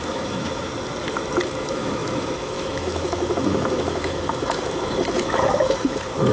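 Water noise picked up by a camera held underwater: a steady muffled hiss with scattered faint clicks, and a muffled rush of water near the end.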